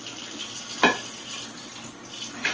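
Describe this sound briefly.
Kitchen tap running steadily into a stainless steel sink while dishes are washed by hand, with frequent sharp clanks of a metal pot and dishes knocking against the sink, some leaving a brief metallic ring.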